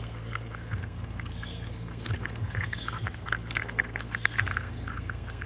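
Chipmunk gnawing on a nut held in its front paws: a faint, irregular run of small clicking, crunching bites.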